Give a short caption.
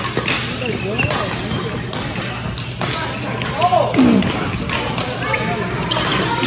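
Badminton rally: several sharp racket strikes on the shuttlecock, with people talking in the background.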